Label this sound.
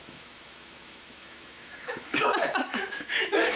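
laughter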